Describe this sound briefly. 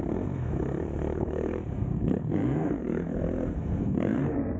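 Motocross bike engine revving hard, its pitch climbing and dropping again and again as the throttle is opened and shut and the gears change.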